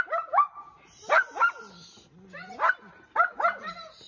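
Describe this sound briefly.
A dog barking.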